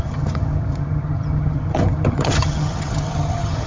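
A car door shutting with one sharp, loud thud about halfway through, followed by a short rustle of the seatbelt being pulled out.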